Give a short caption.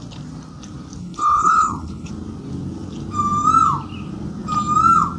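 A bird calling over and over nearby.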